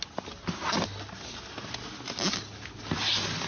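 Light clicks, taps and short scrapes as a nut driver is fitted onto a bolt of a plastic blower motor housing, with a low hum underneath.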